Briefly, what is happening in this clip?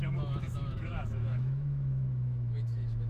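Opel Corsa OPC's 1.6 turbo four-cylinder heard from inside the cabin, accelerating with its exhaust cut-out valve open ahead of the catalytic converter. The engine note climbs and drops back at each shift, several times over.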